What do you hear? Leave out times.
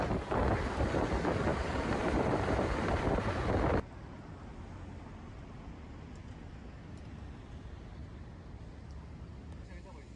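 City street ambience: passing traffic and a steady background hum at a street intersection.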